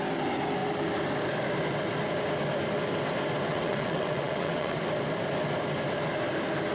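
New York Blower 2 HP steel centrifugal exhaust blower, a three-phase motor rated at 3465 RPM, running at full speed: a loud, steady rush of air with a steady hum.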